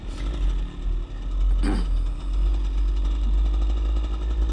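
Dirt bike engine running steadily at low speed over rough dirt, heard close up with heavy low wind rumble, and a brief falling sound about one and a half seconds in.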